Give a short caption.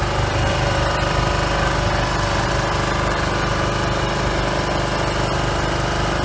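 A small engine running steadily at a constant speed, with a few faint knocks over it.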